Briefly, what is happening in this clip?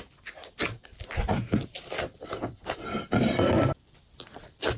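Glossy slime being squeezed, stretched and kneaded by hand, making dense, irregular sticky crackles and clicks.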